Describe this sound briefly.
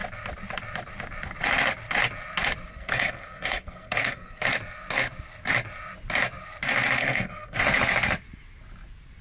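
Canon i70 portable inkjet printer printing a page. First a steady motor hum with light regular ticks.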